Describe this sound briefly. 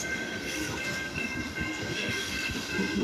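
A freight train of covered hopper cars and tank cars rolling steadily past, its wheels clattering over the rail joints. A steady high-pitched tone rings above the rumble throughout.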